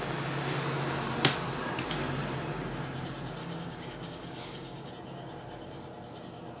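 Eraser and coloured pencil rubbing on drawing paper, growing fainter, with one sharp click a little under one and a half seconds in.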